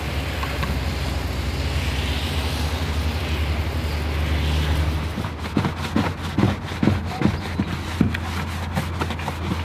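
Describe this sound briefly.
High-pressure spray hissing onto a foamed car wheel over the hum of a pressure washer.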